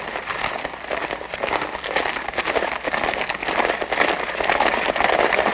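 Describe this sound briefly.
Hoofbeats of a group of horses galloping on dirt.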